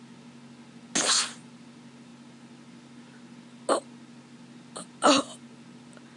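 Gunshots imitated with the mouth: four short breathy bursts, a longer one about a second in and three sharper ones between about four and five and a half seconds in, over a steady low hum.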